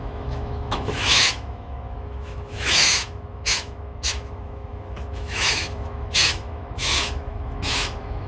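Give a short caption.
Stiff-bristled push broom sweeping a concrete floor.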